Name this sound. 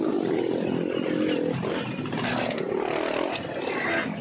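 motorcycle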